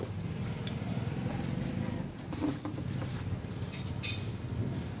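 Crushed charcoal scooped by hand and dropped into an earthing bore hole, giving scattered clinks and crunches, the loudest about two and a half and four seconds in, over a steady low hum.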